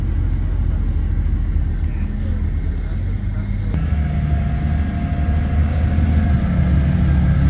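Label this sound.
car engine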